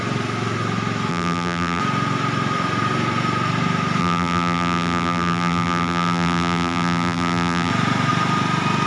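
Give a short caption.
Small engine of a BRRI hydrotiller running steadily under load as it churns through puddled paddy mud, with a steady high whine over the engine note.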